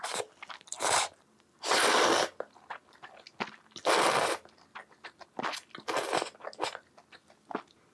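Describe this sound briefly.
Close-miked noodle slurping and chewing.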